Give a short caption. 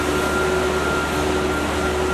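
Plastic pipe extrusion line running in a factory hall: a steady machine hum with a few constant tones over a low rumble.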